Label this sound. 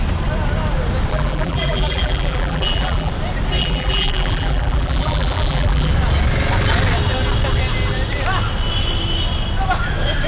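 traffic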